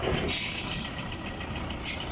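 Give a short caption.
Diesel engine of a heavy multi-axle Ashok Leyland lorry pulling slowly round a hairpin bend, with air hissing.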